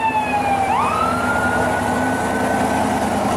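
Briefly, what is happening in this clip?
A siren wailing: each cycle jumps up quickly, holds.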